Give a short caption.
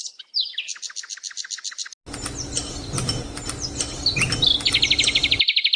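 Small songbirds chirping.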